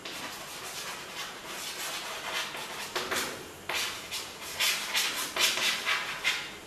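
Chalk writing on a chalkboard: an irregular run of short, scratchy strokes and taps as letters are written, some strokes louder than others.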